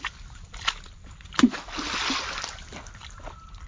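Water splashing in a small muddy pond: a sharp splash about one and a half seconds in, followed by about a second of churning water.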